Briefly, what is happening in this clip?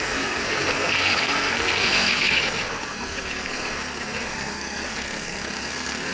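Onboard sound of a rental go-kart at racing speed: its small engine running and rising and falling in pitch.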